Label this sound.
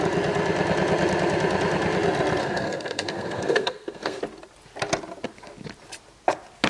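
sewing machine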